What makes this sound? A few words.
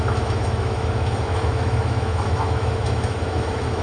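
kitchen appliance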